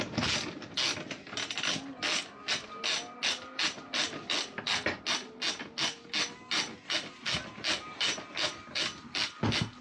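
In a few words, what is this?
ratchet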